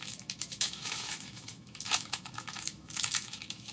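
Foil wrapper of a hockey card pack being torn open and crinkled, in a run of short crackly rustles.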